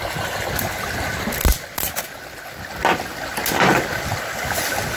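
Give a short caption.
Small wood fire of shavings and twigs crackling, with sharp pops and the knocks of sticks being laid across it.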